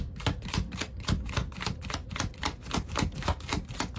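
A deck of tarot cards being shuffled by hand, cards slapping against each other in a quick, even run of clicks, about five a second.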